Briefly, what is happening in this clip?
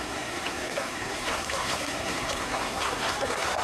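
Stream water running and gurgling, with a few short, sharp splashes or knocks scattered through it.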